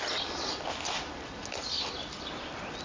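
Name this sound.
tent fabric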